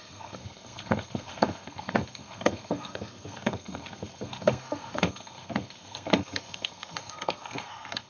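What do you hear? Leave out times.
A hand-cranked metal meat grinder is turned while loaded with toothpaste.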